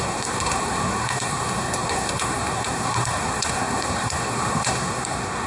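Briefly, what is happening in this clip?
Small twig-bundle campfire crackling.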